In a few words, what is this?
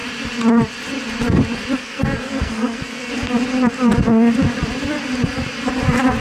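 honeybee swarm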